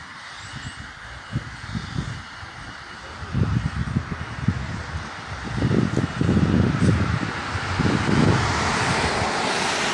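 Wind buffeting the microphone in irregular low gusts, stronger in the second half, over a broad rushing background noise that swells toward the end.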